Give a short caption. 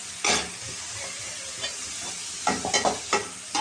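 Perforated metal spoon stirring soaked chana dal in a hot kadhai: irregular scrapes and clacks of metal on metal over a sizzle of frying oil.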